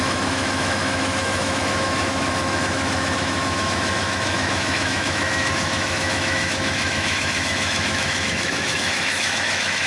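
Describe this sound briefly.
P40BH diesel locomotive's V16 engine running with a steady high whine.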